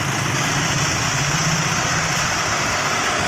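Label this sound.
train and traffic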